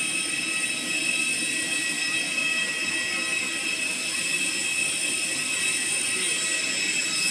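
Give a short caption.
Steady high-pitched turbine whine of jet aircraft on the apron, several steady tones over a low rumble. The engine in view is stopped, so the whine comes from other running aircraft machinery such as an auxiliary power unit or another jet's engines.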